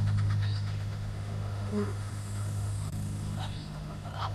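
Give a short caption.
Riverbank ambience of many small birds chirping and trilling in quick repeated notes, over a steady low hum.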